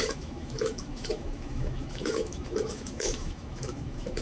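Dachshund chewing and tearing at a raw whole duck: a string of irregular sharp smacks and clicks from its mouth on the flesh, the loudest about two and three seconds in.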